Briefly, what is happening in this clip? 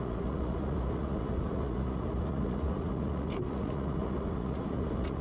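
A car driving slowly over snow and ice, heard from inside the cabin: a steady rumble of engine and tyres, with a few light knocks.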